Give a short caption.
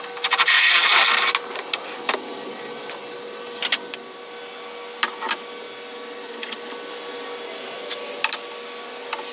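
Cordless drill with a hole saw cutting into a wooden door for a lockset.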